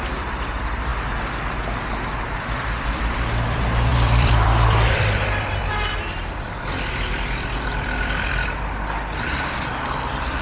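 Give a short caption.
Road traffic on a wide city street: a steady rumble of passing cars.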